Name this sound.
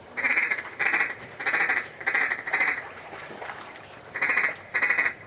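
duck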